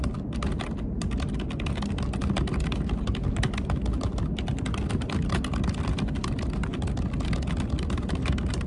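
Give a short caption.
Continuous typing on a computer keyboard.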